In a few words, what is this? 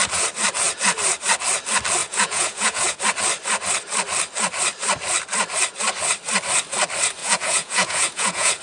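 handsaw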